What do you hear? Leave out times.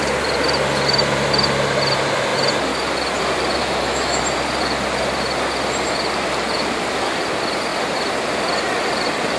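Steady rush of a wide, shallow river flowing over gravel.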